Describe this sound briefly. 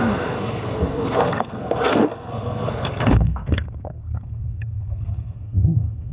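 Sea water sloshing and gurgling against a waterproof camera dipped at the surface beside a purse seine net, heard muffled with a steady low rumble.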